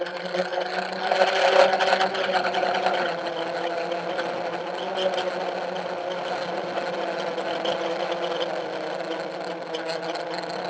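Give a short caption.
Armattan CNC 355 quadcopter's electric motors and propellers whirring in flight, heard from the camera mounted on the craft. Several steady tones drift in pitch as the throttle changes.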